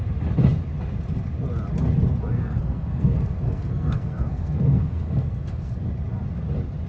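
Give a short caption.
Interior running noise of a TEMU2000 Puyuma tilting electric multiple unit at speed, heard inside the carriage: a steady low rumble with a few sharp knocks from the wheels and track.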